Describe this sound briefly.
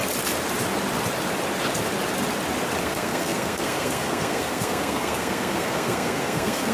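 Steady rush of water flowing in a steaming hot spring pool.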